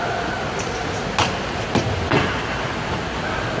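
Three short knocks, about half a second apart, as containers or utensils are handled and set on a countertop, over faint room noise.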